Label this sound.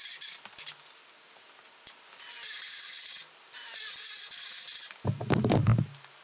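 drill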